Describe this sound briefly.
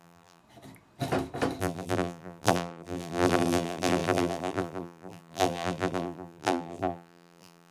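A large kitchen knife sawing through a whole mullet to cut it into steaks, in four or five long rasping strokes, with a few sharp knocks of the blade on the plastic cutting board.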